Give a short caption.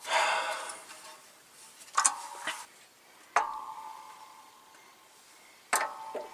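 Metal clanks and a scrape as a heavy truck clutch pressure plate is handled up onto the flywheel and alignment shaft.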